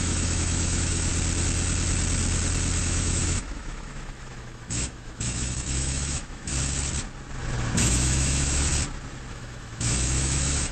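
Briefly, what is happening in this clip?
Avro 504K biplane's rotary engine in flight.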